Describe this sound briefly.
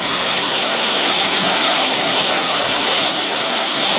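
Whitewater rapid rushing steadily over rocks.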